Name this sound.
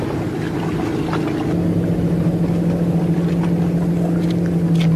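boat engine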